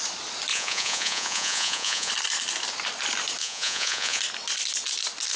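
Small MILO Nuggets chocolate balls pouring and trickling from a foil snack packet into a cupped hand, a quick irregular patter of tiny clicks mixed with the packet crinkling as it is tipped and tapped.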